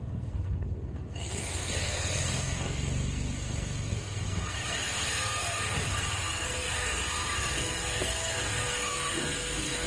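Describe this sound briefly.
A few light taps.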